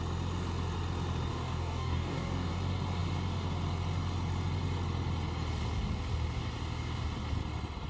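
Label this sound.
tractor engine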